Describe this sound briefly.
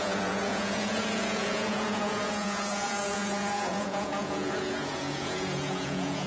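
Several four-cylinder Hornet-class race cars lapping a dirt oval.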